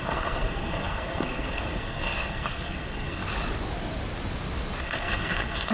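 An insect chirping in a high, steady series of short pulses, with a few soft rustles in dry leaves and one sharp knock about five and a half seconds in.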